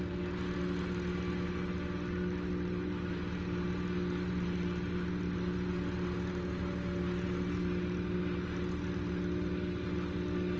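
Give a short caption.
Volvo BM 350 Boxer tractor running under load, powering a one-row Taarup forage harvester that is chopping standing corn and blowing it into a trailer.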